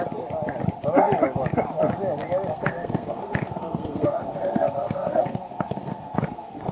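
Irregular dull thuds of several footballs being juggled and kicked on artificial turf, with indistinct chatter of players' voices throughout.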